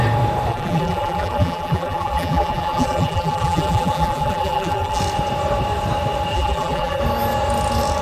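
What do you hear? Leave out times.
E235-1000 series electric train running along the line, heard from inside at the front of the train.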